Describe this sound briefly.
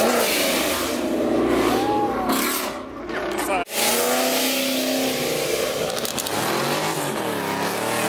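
Car burnouts: engines revving hard and tyres spinning and squealing, with a crowd's voices.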